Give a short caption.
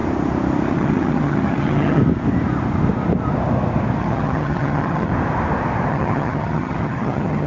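Steady outdoor city background noise: a continuous hum of distant traffic and engines, with small swells now and then.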